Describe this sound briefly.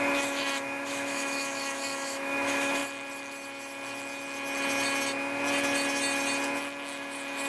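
Dremel rotary tool on its lowest speed, running with a steady whine while its sanding drum grinds lightly against a plastic puzzle piece, taking excess plastic weld off the face.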